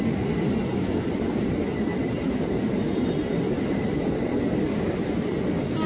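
JR 205 series electric commuter train running past on the tracks: a steady rumble of wheels and running gear. Near the end a pitched sound with several stacked tones cuts in suddenly.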